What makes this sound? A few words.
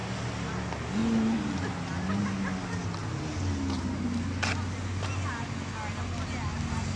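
car engine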